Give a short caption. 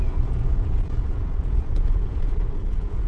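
Steady road and engine rumble heard inside a moving car's cabin.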